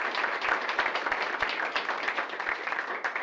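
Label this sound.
applause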